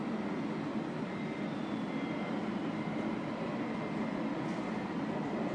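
Steady noise of a busy indoor exhibition hall, with a faint high whine running through it.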